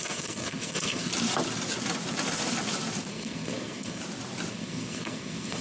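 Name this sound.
snow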